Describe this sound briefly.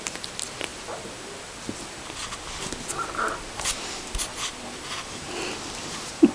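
Puppies playing on a wooden floor: scattered clicks and patter of paws and claws, with small squeaks.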